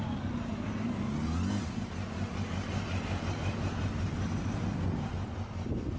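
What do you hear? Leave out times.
Two 250 cc inline-four sport bikes, a Kawasaki ZXR250 and a Honda CBR250RR on Daishin DIC aftermarket mufflers, idle with short throttle blips.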